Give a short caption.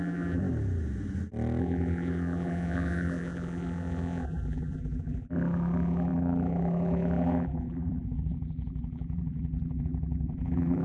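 Can-Am Outlander 570 ATV V-twin engine revving hard as its tires spin in deep mud, the pitch sagging and climbing again several times as the throttle is worked.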